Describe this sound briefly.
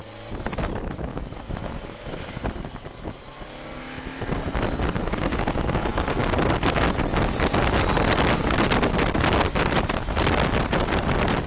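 BMW K1200R Sport's inline-four engine on the move, with wind buffeting the camcorder's microphone.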